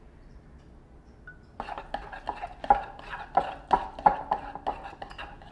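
Metal spoon stirring thick gochujang sauce in a ceramic bowl, clinking against the bowl's side about three times a second with a short ring each time. The clinking starts about one and a half seconds in and stops shortly before the end.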